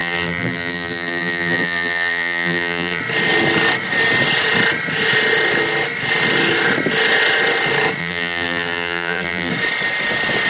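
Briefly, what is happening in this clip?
A hand turning tool cutting into a wooden blank spinning on a wood lathe: a continuous scraping, rasping hiss as shavings peel off. The hiss breaks off for a moment about a dozen times as the tool leaves the wood. A steady high whine runs underneath.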